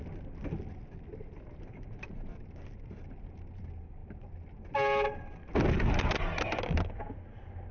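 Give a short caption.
Vehicle engine running, heard from inside the cab.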